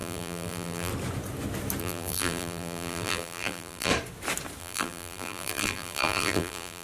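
Needle-nose pliers and a flat screwdriver clicking and scraping against a disc brake caliper while the pad wear sensor is unplugged and pried out. Scattered sharp metallic clicks, mostly in the second half, the loudest about five and a half seconds in.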